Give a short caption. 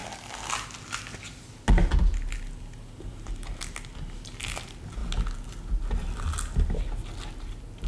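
Close-miked eating of chole bhature: puffed, fried bhatura bread torn by hand and chewed, with crackly rustling and several dull thumps.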